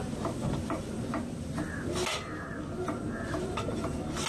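Hand-operated tomato slicing press being worked: a run of light ticks about two a second, then two sharp clacks, one about halfway through and one near the end.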